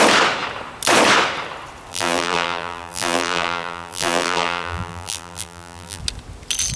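Five double-action shots from a Smith & Wesson Model 10 revolver firing 158-grain .38 Special rounds, about one a second, each a sharp crack with a short fading tail. A few faint clicks follow near the end.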